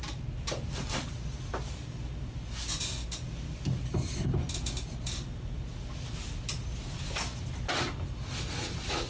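A folding rocking camp chair clicking and creaking as someone shifts in it, over a low steady hum. About three and a half seconds in, a bottle is set down on a countertop with a couple of knocks. Near the end there is a sharp knock as he gets up out of the chair.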